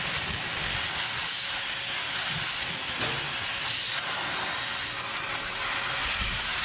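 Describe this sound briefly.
Oxy-fuel cutting torch hissing steadily as it burns through steel plate.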